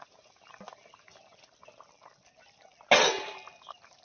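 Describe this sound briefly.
Fish curry with tomatoes bubbling at a rolling boil in an iron kadai.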